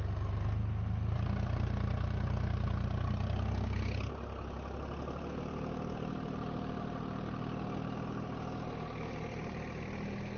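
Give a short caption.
Sonalika DI-745 III tractor's diesel engine running steadily while pulling a cultivator through a field.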